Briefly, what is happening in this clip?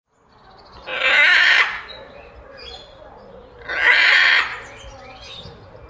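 Green-winged macaw screeching.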